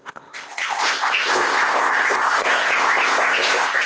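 Audience applauding, with many separate claps, starting about half a second in.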